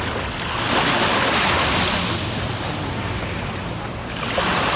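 Small waves washing up onto a sandy shore and drawing back. The wash swells twice, once about a second in and again near the end.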